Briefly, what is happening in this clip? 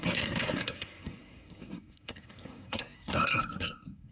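Metal clicking and clanking from a hydraulic floor jack as its steel handle is worked in the socket.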